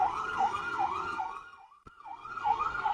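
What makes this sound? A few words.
siren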